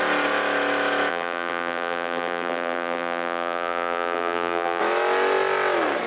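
Chrysler 300's engine held at high revs during a burnout, its rear wheels spinning. The pitch dips briefly at the start, holds steady, climbs about four and a half seconds in, then falls away near the end.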